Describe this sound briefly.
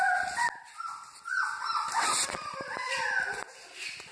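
Newborn Great Dane puppies whining and squealing in short, high-pitched, wavering cries, with a few sharp clicks between them.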